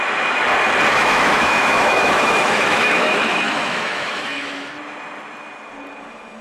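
Jet airliner flyby: a rush of jet engine noise with a high whine in it. It swells to its loudest a second or two in, then fades away by about four and a half seconds in.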